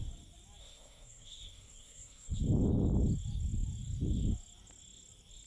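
Spoon working a thick flour-and-vegetable mix in a stainless steel bowl: a short scraping rustle about two and a half seconds in, trailing off about two seconds later, over a faint steady high cricket trill.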